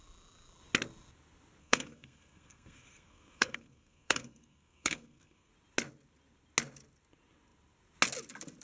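A walking pole's tip striking and breaking a thin sheet of ice on water, about eight sharp cracks roughly a second apart. The last comes about seven and a half seconds in and is followed by a quick run of smaller cracks.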